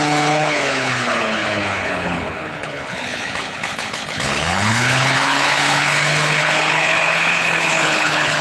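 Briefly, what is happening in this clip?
Two-stroke chainsaw powerhead of an M6 Turbosawmill running at high revs.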